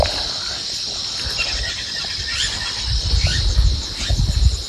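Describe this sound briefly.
A steady high drone of insects.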